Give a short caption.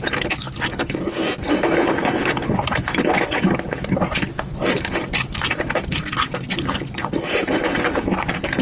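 Close-miked eating sounds: saucy instant noodles slurped off chopsticks and chewed, a dense run of small wet clicks and squelches.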